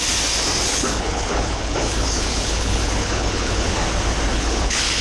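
Robotic palletizing line for 5-litre water bottles running: a steady machinery hum. A high hiss of compressed air stops about a second in, and another starts near the end.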